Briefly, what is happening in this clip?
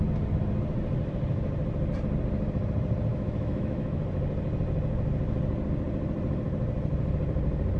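MAZ-206 city bus driving, heard from on board: steady engine and road rumble with a steady whine and occasional light rattles.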